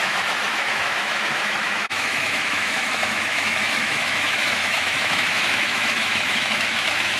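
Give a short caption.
Model train running on the layout's track.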